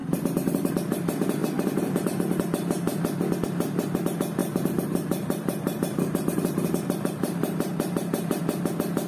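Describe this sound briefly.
Yamaha RX two-stroke single-cylinder motorcycle engine running through an aftermarket 'lobster' expansion-chamber exhaust, giving a rapid, even exhaust beat.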